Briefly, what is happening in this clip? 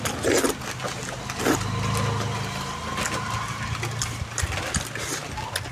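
Eating rice by hand from a banana leaf: fingers squash and mix rice against the leaf, and the eater chews with wet mouth clicks. Irregular small clicks run throughout.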